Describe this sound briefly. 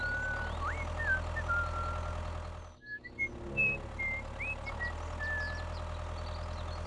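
A small motor running steadily, with short high chirps over it.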